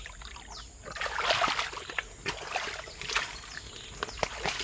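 Wading steps sloshing and splashing through shallow swamp water, with scattered light crackles and clicks of brushed vegetation.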